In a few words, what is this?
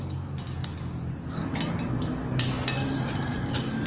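wind chime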